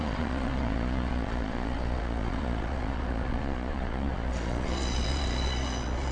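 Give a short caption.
Wheels of a TransPennine Express Class 802 train squealing as it runs round curved track.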